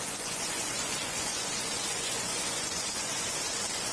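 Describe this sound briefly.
Heavy rain pouring steadily onto a waterlogged yard, an even, unbroken hiss of falling and splashing water.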